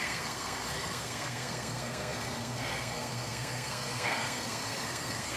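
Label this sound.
pilot breathing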